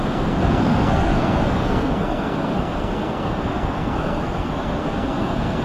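Strong wind buffeting the microphone over the rush of surf washing up the beach: a loud, steady rumble with no pauses.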